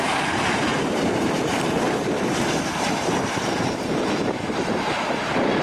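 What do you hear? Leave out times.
Boeing 737-800's CFM56-7B jet engines passing close on landing.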